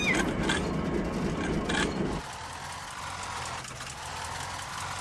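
A kitten gives one short, high mew, over a vehicle engine running low with a few clicks. The rumble drops to a quieter steady hum about two and a half seconds in.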